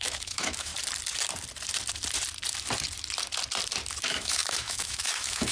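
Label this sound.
packaging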